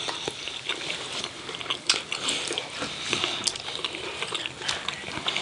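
A person chewing and biting food, with many irregular short wet mouth clicks.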